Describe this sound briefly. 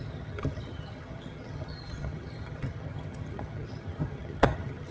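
Scattered light clicks and knocks of tools and metal parts being worked on a steering column.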